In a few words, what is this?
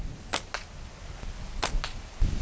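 slingshot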